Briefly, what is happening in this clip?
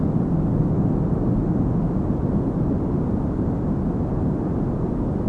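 Steady cabin noise of an airliner in flight, heard from inside the cabin: an even low rumble and rush with no changes.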